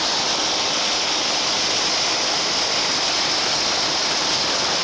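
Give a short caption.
Abrasive cloth slitting machine running: circular blades slitting a wide roll of abrasive cloth into narrow strips as they wind onto the rewind shafts. It makes a loud, steady, high-pitched rushing hiss.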